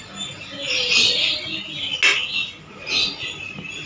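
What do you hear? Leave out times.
Stainless-steel kitchenware clinking as cooked rice is tipped from a steel plate into a pan: a few single sharp taps.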